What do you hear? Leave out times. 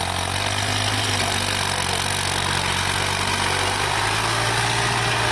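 New Holland TT55 tractor's diesel engine running while it pulls a cultivator through the field.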